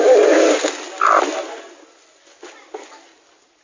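Rustling of the sack-cloth nest lining and feathers as eggs are pushed under a broody native hen. A short, louder sound with a pitched edge comes about one and a half seconds in, likely a brief call from the hen, and a few faint light knocks follow near the end.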